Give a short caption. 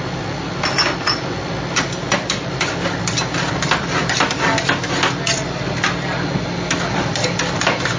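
Metal spatulas chopping and scraping a matcha ice cream base on a steel cold plate as it freezes.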